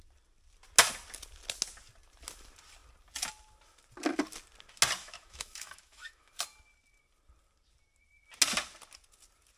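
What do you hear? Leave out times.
Footsteps crunching through dry bamboo leaf litter and fallen bamboo stalks, with irregular sharp cracks and snaps of dry stems underfoot.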